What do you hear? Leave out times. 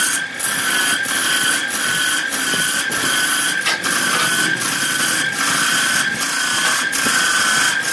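Wood lathe running while a long-handled gouge cuts into a spinning redwood block.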